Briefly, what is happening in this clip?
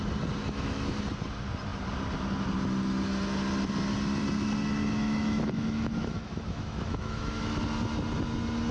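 Suzuki GT750 two-stroke triple motorcycle engine running at road speed, its note rising and falling slightly with the throttle, over a steady rush of wind and road noise from riding.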